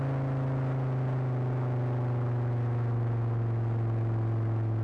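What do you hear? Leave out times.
Volvo S60R's turbocharged five-cylinder engine through a 3-inch straight-pipe exhaust, heard right at the tailpipe while driving.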